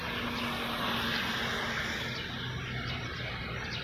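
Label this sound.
traffic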